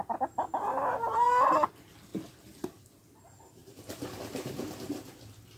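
Hen clucking: a quick run of short clucks in the first two seconds, ending in a longer drawn-out call.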